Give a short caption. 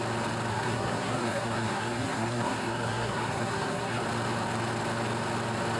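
Toro TimeMaster mower's Briggs & Stratton 8.75 OHV single-cylinder engine running at a steady speed, with no change in pitch or level.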